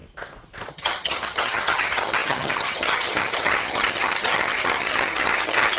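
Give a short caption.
Theatre audience applauding.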